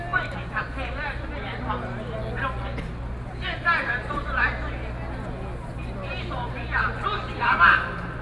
Zhongshan S. Rd., Taipei City - Protest
Sunflower Movement, More than fifty thousand people attended, All the streets are packed with people nearby